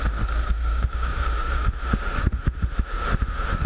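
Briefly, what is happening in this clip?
Go-kart engine running under throttle as the kart laps the track, its note swelling and easing through the corners, heard from an onboard camera with heavy wind buffeting on the microphone.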